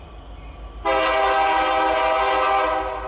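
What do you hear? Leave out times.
Diesel locomotive air horn sounding four blasts, long, long, short, long: the standard signal for a grade crossing.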